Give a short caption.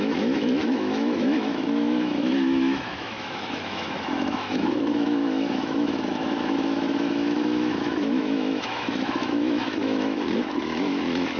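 2024 Husqvarna TE300's two-stroke single-cylinder engine revving up and down continually as the dirt bike is ridden.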